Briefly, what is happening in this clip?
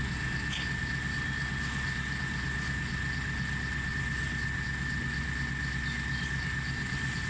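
Komatsu hydraulic excavator's diesel engine running with a steady low drone as the machine digs and swings a loaded bucket, with a constant high whine above the drone.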